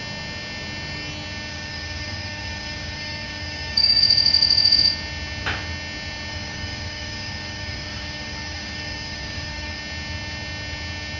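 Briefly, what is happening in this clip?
Mica2 mote's sounder giving a time-of-flight ranging beep.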